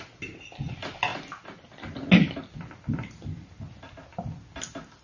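Close-up mukbang eating sounds of fried chicken being chewed: wet chewing and lip smacks, an irregular run of small clicks and smacks.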